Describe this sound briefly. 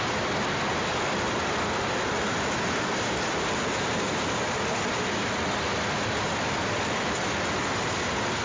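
Freight train of tank cars rolling past: a loud, steady rush of steel wheels on the rails, with no clear beat of rail joints.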